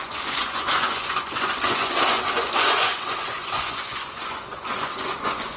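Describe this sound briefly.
Hands working at a steel kitchen sink.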